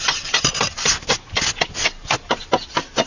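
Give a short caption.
A metal blade scraping and cutting into hard-packed clay. It starts as a steady rasping scrape.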